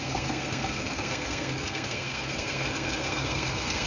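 Drain-cleaning machine running steadily, its coiled steel spring cable spinning and rattling down a squat toilet's drain to clear a blockage, with a steady high whine over the motor's hum.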